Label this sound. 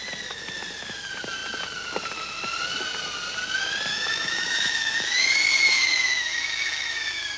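fire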